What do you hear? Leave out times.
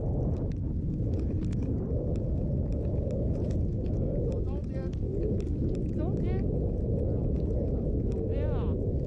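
Steady, loud wind rushing over a GoPro's microphone while skiing downhill at speed.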